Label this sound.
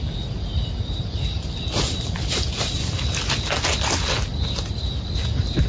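rooster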